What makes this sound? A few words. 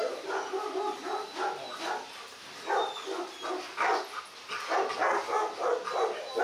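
dog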